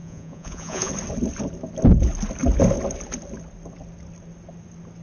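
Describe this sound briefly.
Water splashing and sloshing beside a kayak in three spells, with a few dull thuds on the hull, as a hooked blue catfish is worked up alongside the boat.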